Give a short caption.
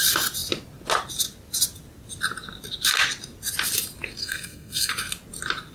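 A sheet of origami paper rustling and crinkling in the hands as it is folded and creased, in many short, irregular rustles.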